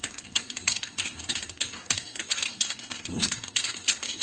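Crinkling and crackling of a baking sheet folded over balls of rice dough as they are pressed flat into thattai, a fast irregular patter of small clicks.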